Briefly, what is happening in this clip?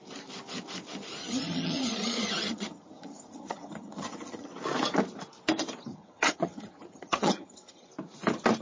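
Cordless drill-driver running in several short bursts, spinning up and winding down each time as it drives screws into metal sliding-door roller brackets. Between the runs come many small clicks and taps of screws and metal fittings being handled.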